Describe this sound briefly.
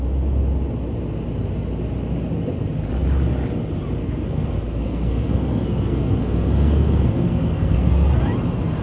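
Land Rover LR4 driving slowly off-road: a steady low engine and drivetrain rumble that swells a little now and then.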